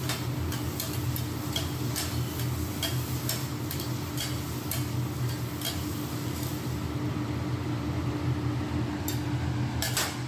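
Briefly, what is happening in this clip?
Two metal spatulas clicking and scraping on a steel flat-top griddle as onions and green peppers are stir-fried, the food sizzling under them. A steady low hum runs underneath.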